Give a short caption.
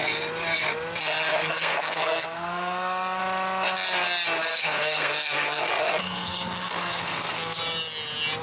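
Handheld rotary tool spinning a small abrasive disc against steel parts of a vise, grinding them. The motor's whine sags and rises in pitch as the parts are pressed on and eased off, over a scraping rasp of metal on the disc.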